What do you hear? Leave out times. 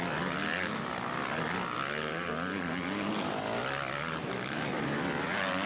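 Several motocross bikes' engines revving, their pitch rising and falling continually as the bikes race past together.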